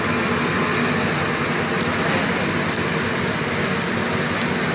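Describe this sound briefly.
Steady engine hum and traffic noise from a vehicle moving slowly through congested city-street traffic.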